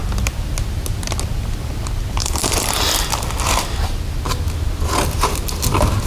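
Clear plastic bags around a plastic model kit's parts sprues crinkling and rustling as they are handled, with scattered light clicks and taps; a louder stretch of crinkling about two and a half seconds in.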